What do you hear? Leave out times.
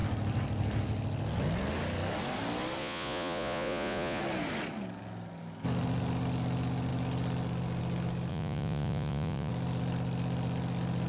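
Pro Nitrous drag racing truck's engine at the starting line: a steady loud run broken by revs that rise and fall.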